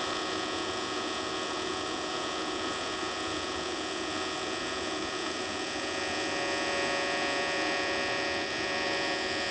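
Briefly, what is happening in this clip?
AC TIG welding arc from an Everlast 200DV on cast aluminum, a steady electric buzz held without a break as the torch is run over the toes of the finished weld beads.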